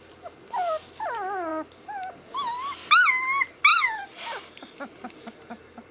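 Samoyed puppies whimpering and yelping: a string of high-pitched cries that fall and waver in pitch, loudest about three seconds in, mixed with blanket rustling, then a run of soft little clicks.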